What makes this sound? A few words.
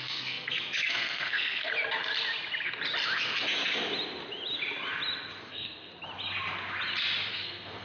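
budgie chick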